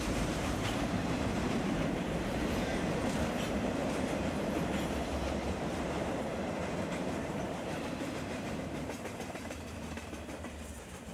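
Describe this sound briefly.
Freight train of double-stack container well cars rolling past, steel wheels rumbling and clacking steadily over the rail joints.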